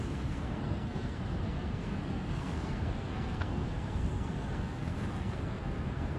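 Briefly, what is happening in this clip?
Steady rush of turbulent tailwater below a dam spillway, with wind buffeting the microphone.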